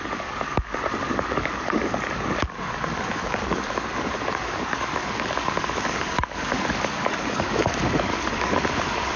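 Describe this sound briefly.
Steady rain falling, an even hiss, with a few sharp clicks scattered through it and a faint steady whine underneath.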